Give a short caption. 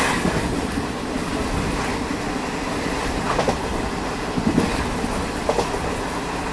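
Passenger train running at speed, heard from the open coach door: a steady rumble of wheels on the rails.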